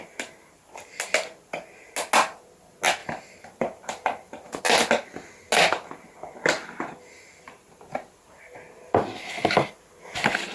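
Lid of a small animal container being worked open by hand: scattered, irregular clicks and knocks, a few louder ones near the middle.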